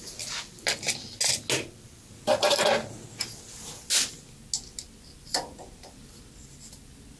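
Sharp metal clicks and taps from a steel caliper being handled against the chuck and workpiece of a stopped metal lathe. The clicks are loudest and closest together about one and a half to two and a half seconds in, with a few single ones after that.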